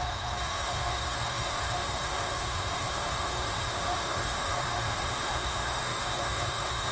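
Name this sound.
heat pump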